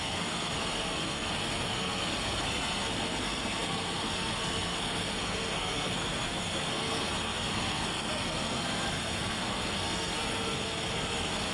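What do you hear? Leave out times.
Steady, loud rushing noise with a faint steady hum, unchanging throughout.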